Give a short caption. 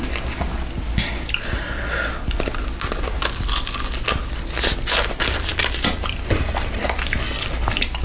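A person biting and chewing a fried hot Cheetos-crusted king crab leg, with irregular crisp crunches of the coating throughout.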